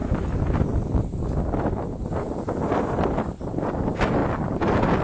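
Wind buffeting the microphone outdoors: a loud, gusty rumble that rises and falls, with a few brief knocks.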